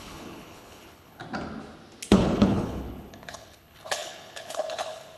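Elevator landing door being handled and shut: one heavy thump about two and a half seconds in, then a few sharp clicks with a short squeak near the end.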